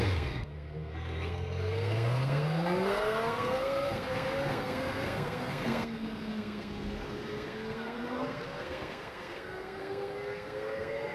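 Honda Fireblade superbike's inline-four engine heard from on board. Its pitch climbs steadily over the first few seconds as the bike accelerates, then it runs on at speed with further rises in pitch.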